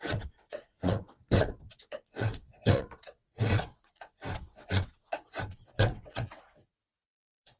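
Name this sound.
hand tool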